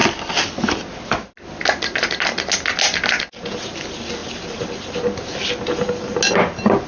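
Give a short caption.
Plastic spoon scooping baking soda and stirring it into a paste with dish soap in a glass bowl: stretches of quick scraping with sharp clicks here and there as the spoon strikes the glass.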